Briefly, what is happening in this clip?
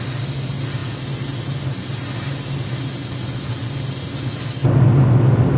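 Airbrush spraying paint onto a small plastic model part.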